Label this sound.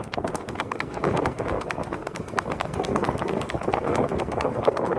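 horse hooves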